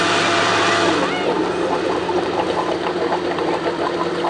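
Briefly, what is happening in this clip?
Outboard motor on a small wooden race boat running steadily at low speed.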